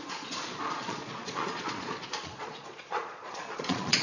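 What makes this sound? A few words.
dog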